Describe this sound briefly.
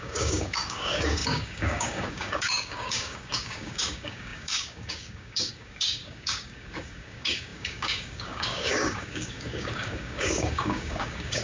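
People eating with metal spoons: slurping soup, chewing with their mouths, and spoons clicking against bowls in a steady run of short sounds.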